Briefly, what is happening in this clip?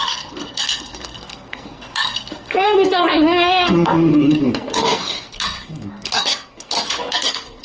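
Metal spoons clicking and scraping against plates in quick, irregular strokes as two people eat fast.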